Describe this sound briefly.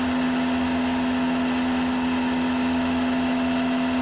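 Small propeller aircraft's engine and propeller running steadily at constant power: a loud, even drone with one strong unchanging pitch and a rough low rushing noise beneath it.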